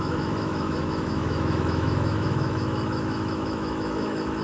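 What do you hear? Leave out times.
Aquarium pump humming steadily, with water noise around it. A fast, high-pitched ticking runs over the hum and stops briefly a few times.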